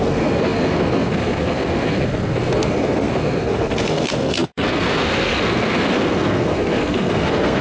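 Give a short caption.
Steady rush of airflow over a paraglider pilot's camera microphone in flight.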